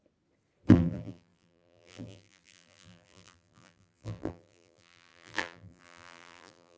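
Stiff card pages and flaps of a handmade scrapbook being turned and laid down: a thud about half a second in, then several lighter taps. Near the end, paper slides as a tucked-in insert is pulled out.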